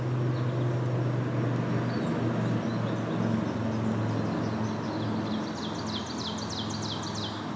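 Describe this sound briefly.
Outdoor ambience.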